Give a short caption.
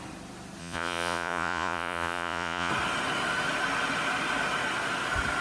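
Carpet extraction cleaner's wand.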